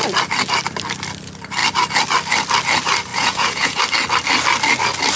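Hand saw cutting wood in quick, rhythmic rasping strokes, about five a second, with a brief pause about one and a half seconds in.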